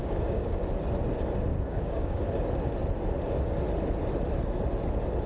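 Wind buffeting the microphone of a handlebar-mounted camera on a bicycle moving at speed: a steady, heavy low rumble with hiss above it. The sound cuts off abruptly near the end.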